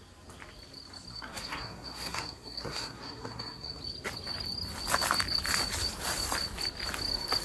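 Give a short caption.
An insect trilling steadily, a high, fast-pulsing note.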